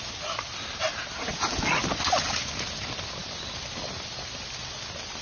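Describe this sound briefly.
American Staffordshire terriers at play, chasing a ball.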